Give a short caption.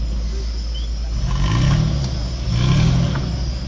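A 4x4 pickup's engine revved hard in short repeated bursts, rising and falling.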